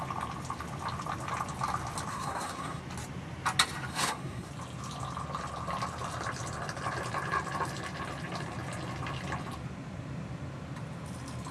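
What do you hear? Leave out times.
Tea poured in a thin stream from a metal teapot into small glasses, a steady trickle in three long pours.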